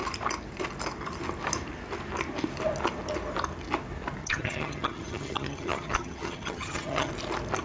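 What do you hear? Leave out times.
Close-up chewing and biting of a soft bread roll filled with spicy sausage and onion: moist mouth clicks and squelches, with a few louder crunchy bites along the way.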